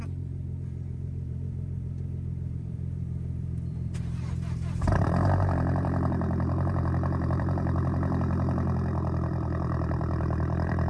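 An Audi 2.7-litre twin-turbo V6 with a 2.5-inch straight-pipe exhaust idling steadily. About five seconds in, a second Audi's 1.8-litre turbo four with a 3-inch straight-pipe exhaust cold-starts and idles louder over it.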